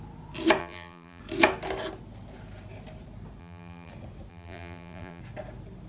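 Two knife chops through a leek onto a plastic cutting board, about a second apart, then faint rustling and light ticks as the cut leek rounds are handled and dropped into a bowl.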